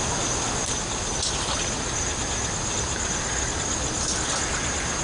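Crickets trilling steadily in a continuous high chirr, with a few faint ticks.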